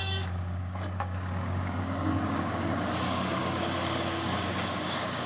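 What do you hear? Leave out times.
JCB backhoe loader's diesel engine running steadily.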